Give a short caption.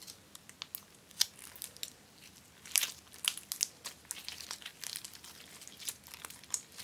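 Hands kneading and stretching clear slime loaded with crumbled makeup pieces and powder in a glass bowl, giving dense sticky clicks and crackles.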